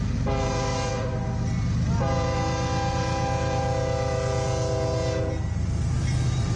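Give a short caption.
Locomotive multi-chime air horn sounding a long blast, a short blast and another long blast as a crossing warning, over the steady low rumble of the diesel locomotives. After the last blast the engines pass close by and their rumble grows louder.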